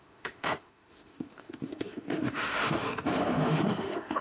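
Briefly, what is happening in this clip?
A cardboard box being handled and opened by hand.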